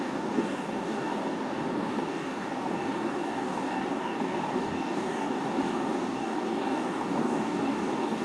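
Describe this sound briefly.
Tractor engine running steadily while a hydraulic tipping trailer raises its body, with a steady high whine throughout.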